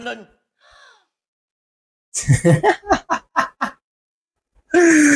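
A man laughing: a quick run of short laughing bursts about midway, then one louder, breathy laugh near the end.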